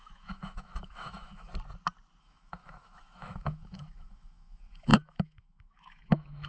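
Swimming-pool water sloshing and lapping around a camera held at the water's surface, with irregular knocks of water and handling against the camera; the sharpest knock comes about four and a half seconds in.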